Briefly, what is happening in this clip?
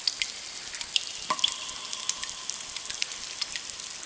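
Water dripping in a cave.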